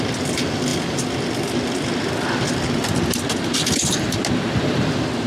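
Bicycle chain coming off the chainring: a burst of sharp metallic clicks and rattles lasting about a second, starting about three seconds in. Under it runs the steady rolling noise of the bike with road traffic.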